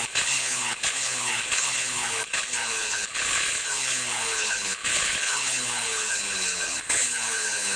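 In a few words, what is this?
motorcycle engine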